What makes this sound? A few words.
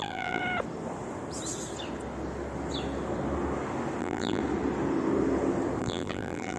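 cat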